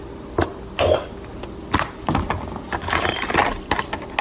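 About five sharp clicks and knocks, spread out, as a bottle and a utensil are handled over a bowl of noodles, with light rustling and stirring in between.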